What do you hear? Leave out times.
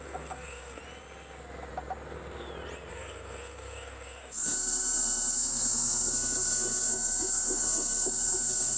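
Electric hand drill boring into the Honda TMX 155's crankcase beside the stud bore, its motor running with a steady whine. The hole is for a locking screw that keeps the threaded sleeve insert in the stripped stud hole from turning.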